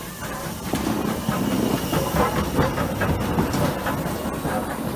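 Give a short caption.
Steam tank locomotive No. 24, Calbourne (an LSWR O2 class 0-4-4T), passing close by on the next track.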